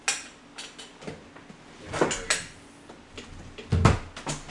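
Scattered knocks and bumps of someone moving about and handling things at a desk, the loudest a dull thump about three and a half seconds in.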